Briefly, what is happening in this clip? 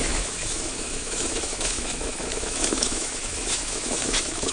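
Mountain bike being ridden down a dirt trail: a steady rushing noise of tyres and movement, broken by frequent knocks and rattles from the bike over rough ground.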